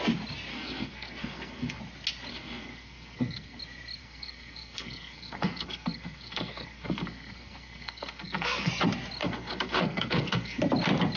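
Irregular wooden knocks, creaks and scrapes as a board is worked by hand to pull a nail loose, busier and louder for the last few seconds. A faint, even high ticking runs behind.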